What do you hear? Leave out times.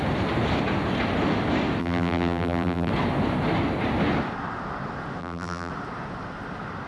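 Diesel freight train passing, wheels on the rails with a steady rumble.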